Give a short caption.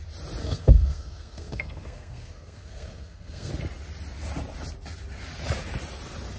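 Nylon down jackets and bedding rustling as they are handled and shifted at close range.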